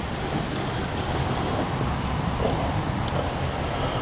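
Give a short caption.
Steady low rumble of wind buffeting the microphone, with a few light clicks as a landing net and unhooking mat are handled.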